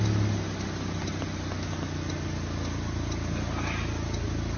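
Toyota Corolla's four-cylinder 4A-FE engine idling steadily at about 1,000 rpm, heard inside the cabin, with the air conditioning just switched off. The sound eases a little in the first second, then holds even.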